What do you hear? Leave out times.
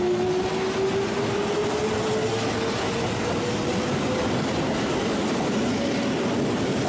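Electric train pulling out from the platform, its traction motors whining and rising steadily in pitch as it gathers speed, over the rumble and clatter of the wheels on the rails.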